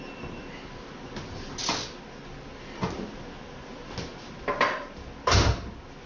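Scattered knocks and clunks of metal parts and tools being handled while a master cylinder is fitted to a brake booster: four sharp knocks, the loudest near the end.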